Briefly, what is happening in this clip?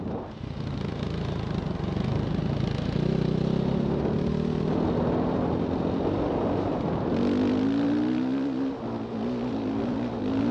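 Dirt bike engine running under part throttle while climbing a dirt trail, its note wavering as the throttle opens and closes.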